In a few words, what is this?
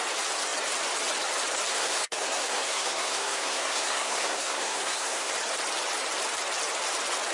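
rain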